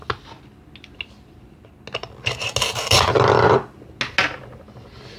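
Velcro tearing as the two halves of a plastic toy pumpkin are pulled apart: a crackly rip about a second long near the middle, with a few sharp plastic clicks and taps before and after.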